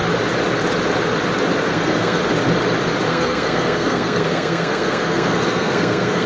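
Steady rushing background noise with a low hum, unchanging throughout.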